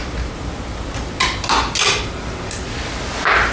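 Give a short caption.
Needle-nose pliers and copper hookup wire handled while wrapping a wire splice.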